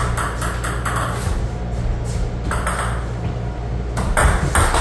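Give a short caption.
Table tennis rally: the ball clicking off the paddles and bouncing on the table in quick, irregular taps.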